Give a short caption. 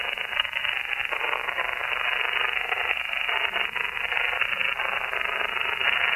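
Shortwave receiver hiss and static from a web SDR tuned to the 27 MHz CB band in upper sideband: empty-band noise squeezed into a narrow, telephone-like voice bandwidth, with a steady, slightly fluttering hiss.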